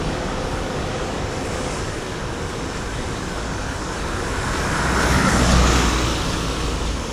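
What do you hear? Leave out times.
Steady outdoor traffic noise.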